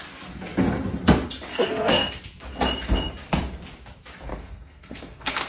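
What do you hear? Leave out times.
A kitchen door or cupboard opening and closing while things are handled out of sight: a run of irregular knocks, clunks and rustles, with a few short high squeaks or tones among them.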